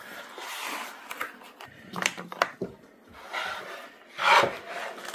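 Wooden mancala board being slid out of its cardboard box and handled on a wooden table: rubbing and scraping, with a few light knocks.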